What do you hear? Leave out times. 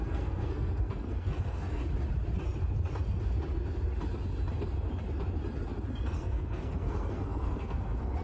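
Freight cars of a Union Pacific train, covered hoppers and boxcars, rolling steadily past close by, their steel wheels running over the rails with a continuous loud rumble and scattered clicks.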